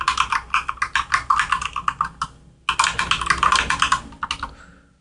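Computer keyboard typing: a fast run of keystroke clicks, a brief pause just under two and a half seconds in, then another run that stops about four and a half seconds in.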